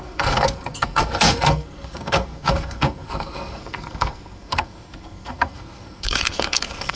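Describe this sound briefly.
Plastic snap-fit clips of an AOC i2369vm monitor's back casing clicking and snapping as the case is pried open with spudgers. The clicks come at irregular intervals, with a few louder snaps among them.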